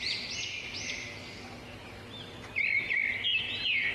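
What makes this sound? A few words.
bird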